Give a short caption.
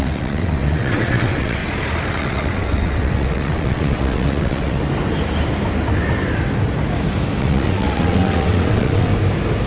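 Steady rumble of road traffic going past.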